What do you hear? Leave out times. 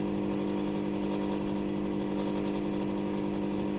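Steady, unchanging mechanical hum with a low buzz, from running aquarium equipment.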